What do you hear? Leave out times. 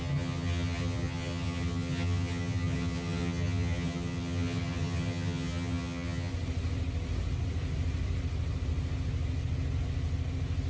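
Steady low rumble of running machinery throughout.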